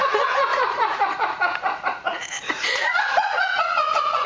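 Hearty, high-pitched laughter in quick pulses that runs for several seconds and eases off near the end.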